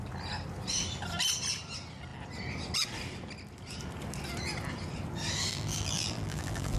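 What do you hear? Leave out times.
A flock of rainbow lorikeets keeps up shrill, overlapping screeching calls while they bathe, over the splashing and trickling of water in a small fountain pool.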